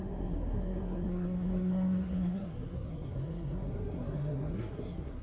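Chevy Sonic RS's turbocharged 1.4-litre four-cylinder engine accelerating through the gears in a light pull: the engine note climbs, drops about two and a half seconds in at an upshift, and climbs again before another drop near the end.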